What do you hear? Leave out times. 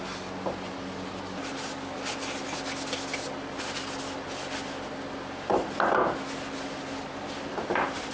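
A cloth rag rubbing stain onto a small wooden box, soft wiping against the wood over a steady low hum.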